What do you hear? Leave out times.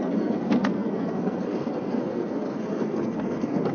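Steady wind and engine noise from riding a motorbike along a road, the wind rushing over the microphone.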